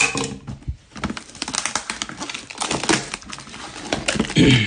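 Packaging crinkling and tearing as a sealed trading-card display box is opened by hand: irregular rustles and sharp snaps, one louder about three seconds in.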